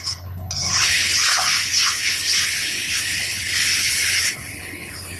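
Spiced onion-tomato masala paste sizzling in hot oil in a metal kadai while a steel spatula stirs and scrapes it against the pan, as the masala is fried down. The sizzling hiss swells about half a second in and drops away near the end.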